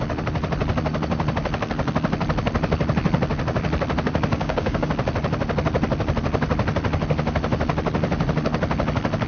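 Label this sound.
drone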